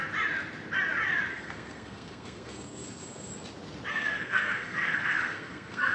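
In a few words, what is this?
crow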